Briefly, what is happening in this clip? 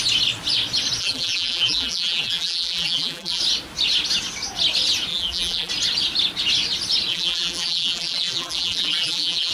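Many birds chirping and chattering together in a dense, continuous chorus.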